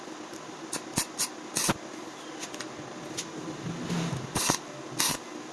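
Stick welder arc striking and catching in several short, sharp bursts as a bolt is tack-welded onto a bearing race stuck in a motorcycle wheel hub.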